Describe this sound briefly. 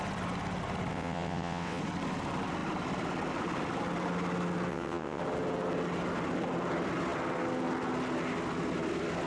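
Aircraft engine noise, steady and loud.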